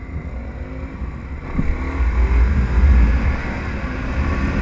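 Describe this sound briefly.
Motorcycle engine running under way with wind rushing over the microphone, its pitch rising and falling with the throttle through the curves.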